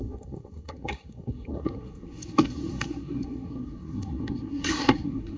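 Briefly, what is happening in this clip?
Handling sounds of a roasted whole lamb being stuffed with rice pilaf: a hand and a metal spoon pressing rice into the cavity.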